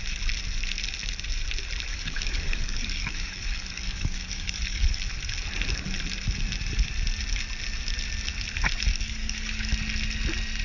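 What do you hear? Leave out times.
Underwater ambience heard through the water: a steady low rumble and a faint steady hum, with scattered faint clicks.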